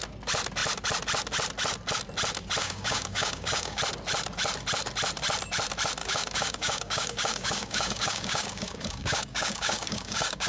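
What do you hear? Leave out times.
Airsoft electric gun (AEG) firing.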